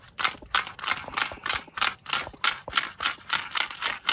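A small hooked fish flapping and thrashing on the line, making a quick rhythmic rustling and slapping about four to five times a second.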